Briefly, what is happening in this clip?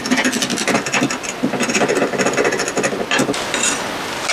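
Brush scrubbing the bare metal body of a die-cast model car, rubbing off paint flakes softened by paint remover. Scattered faint clicks and crackles come first.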